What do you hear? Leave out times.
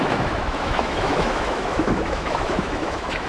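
Fast river water rushing over shallow rapids around a canoe's bow, with a constant wash and many scattered small splashes.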